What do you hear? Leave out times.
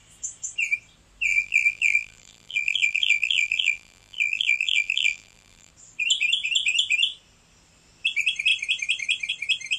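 Small birds chirping in short, high, repeated notes.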